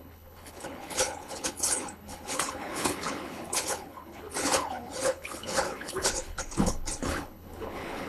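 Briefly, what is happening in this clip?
Metal retrieval rod and corrugated guide hose being worked into a toilet bowl: irregular sharp clicks, clinks and short scrapes of metal against porcelain while fishing for a toothbrush lodged in the toilet trap.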